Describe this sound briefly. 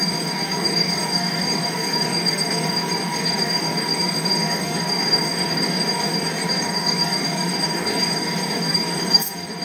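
CN diesel-electric freight locomotives moving over a road crossing: a steady engine drone with a few high whining tones.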